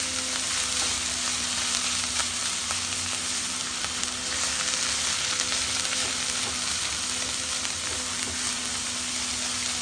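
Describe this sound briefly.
Julienned carrot, capsicum and spring onion sizzling in oil in a nonstick wok as they are stirred and tossed with a silicone spatula: a continuous frying hiss. A faint steady hum runs underneath.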